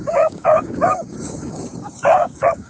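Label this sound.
dog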